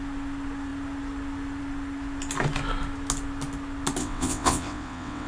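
Computer keyboard typing: a quiet couple of seconds, then a short scattered run of keystrokes in the second half, over a faint steady hum.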